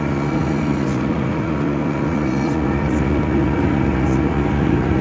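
Speedboat engine running steadily at speed, a constant hum with a noisy rush of water under it.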